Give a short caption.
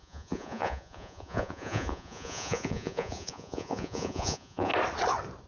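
An oracle card deck being fetched and handled at a wooden desk: irregular soft knocks, taps and rustles of cards and their box.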